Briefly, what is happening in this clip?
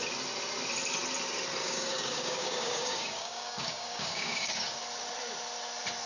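Makita 6280D cordless drill boring into a brick wall.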